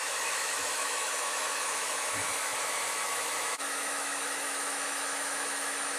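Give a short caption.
Steady rushing of fans and blown air from a power inverter and its resistive load under a full-power draw of about 128 amps from a 12 V lithium battery.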